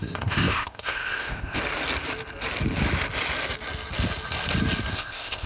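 Remote-control model tractor straining under load: its small electric drive whines and its tyres churn and scrape through loose sand as it drags a heavily loaded model trolley.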